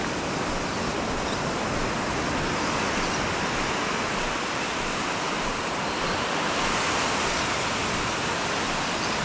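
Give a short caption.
Ocean surf breaking and washing up a sandy beach: a steady rushing wash.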